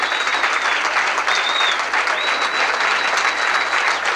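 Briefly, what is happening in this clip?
Audience applauding steadily, with several high whistles over it, some held and some wavering up and down.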